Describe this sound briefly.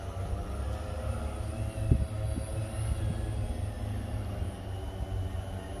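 A 1200 mm six-rotor hexcopter drone hovering.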